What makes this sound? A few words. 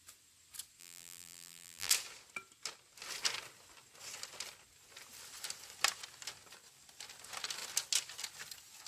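tapping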